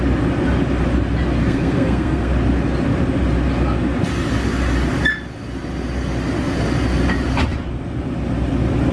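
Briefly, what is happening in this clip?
JR Shikoku KiHa 40 diesel railcar heard from inside the passenger cabin: a steady low drone and rumble of the car under way.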